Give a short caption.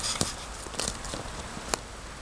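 Icy crusted snow crunching and cracking as it is dug into and broken up by hand, with scattered sharp cracks.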